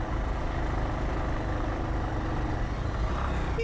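Motorcycle engine running steadily under the rider as the bike climbs a narrow village lane. A brief high beep comes near the end.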